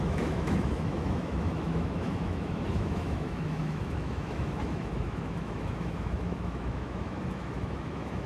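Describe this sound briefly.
CTA 'L' trains, among them a 5000-series rapid transit train, pulling out of an elevated station platform.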